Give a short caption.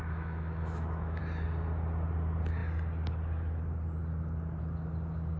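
Steady low mechanical drone, like a distant engine running, over outdoor ambience.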